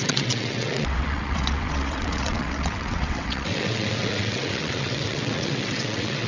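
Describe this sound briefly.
Hot water pouring from a kettle into paper cups of instant coffee, a steady splashing trickle.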